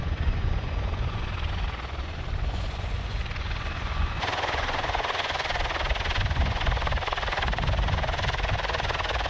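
V-22 Osprey tiltrotor running on the ground with its nacelles upright: its two proprotors and Rolls-Royce T406 turboshaft engines make a loud, steady rotor and turbine rumble. About halfway through the sound turns abruptly harsher and brighter.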